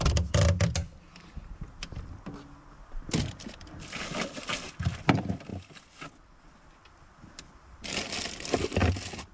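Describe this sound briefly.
Tools and gear clanking, rattling and scraping in a work van's storage compartments as they are rummaged through.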